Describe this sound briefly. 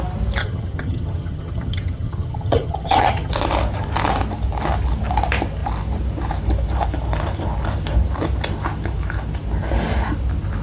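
Close-miked chewing of crunchy fried spicy macaroni snack, with sharp crunches coming in clusters.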